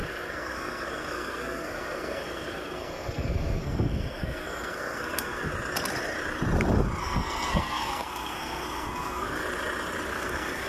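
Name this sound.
wind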